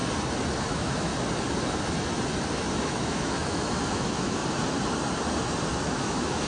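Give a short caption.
Steady rushing of water over Brooks Falls, a low waterfall with churning whitewater below.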